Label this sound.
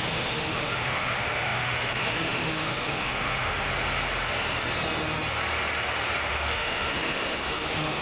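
hand tool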